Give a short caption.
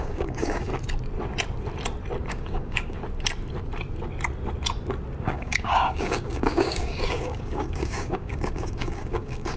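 Close-miked eating of red-glazed ring sausages: steady biting and chewing, with many quick wet mouth clicks and crisp crunches throughout.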